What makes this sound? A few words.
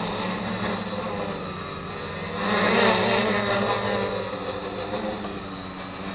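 quadcopter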